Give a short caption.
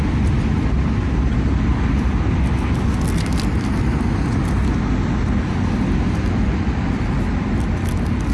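Low rumble of a jet airliner on landing approach, fading slowly, with a few light clicks from handling food and a pan.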